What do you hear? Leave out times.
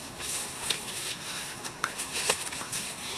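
Paper being creased and pleated by hand: scattered crisp crackles, snaps and soft rustles as fingers pinch mountain and valley folds into a many-pleated sheet and collapse them together.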